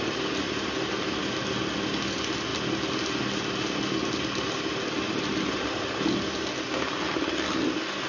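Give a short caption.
Electric hand mixer running at high speed, its twin beaters whipping eggs and sugar in a plastic bowl.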